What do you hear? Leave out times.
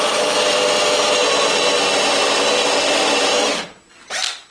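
Cordless drill with a Forstner bit boring a shallow round relief into a wooden jig piece: two steady runs of motor whine and cutting.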